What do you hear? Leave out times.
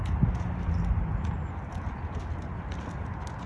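Hoofbeats of a horse loping on a soft sand-and-dirt arena: a running series of dull thuds over a steady low rumble.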